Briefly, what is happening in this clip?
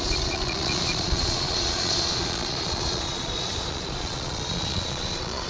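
The 105 mm electric ducted fan of a Viperjet MK2 RC jet model whines steadily in flight, its high tone sliding slightly lower as the model passes.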